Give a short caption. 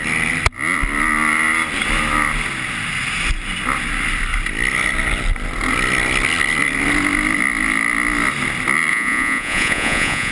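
A 250-class motocross bike's engine revving hard, its pitch rising and falling over and over as the rider accelerates and shifts around the track.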